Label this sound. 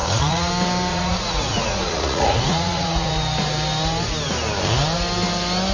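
chainsaw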